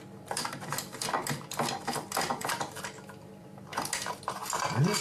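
Quick small clicks and rattles of a screwdriver undoing the screws of a wall light switch and the plastic switch plate being handled, in two spells of clicking with a pause between.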